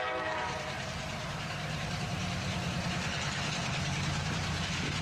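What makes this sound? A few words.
freight train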